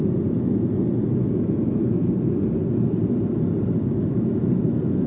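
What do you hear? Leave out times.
Cabin noise of an Embraer 190 airliner in flight: a steady, even rumble of its engines and airflow heard from inside the cabin.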